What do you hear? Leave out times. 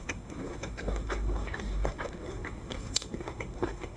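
A person chewing a mouthful of broccoli close to the microphone: many short, irregular mouth clicks.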